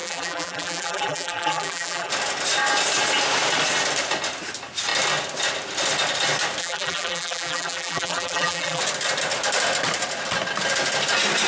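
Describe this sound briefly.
Rabbits scrambling on a wire-mesh cage floor as a buck goes after a doe for breeding: a run of clicking, rattling and scratching from claws on the wire.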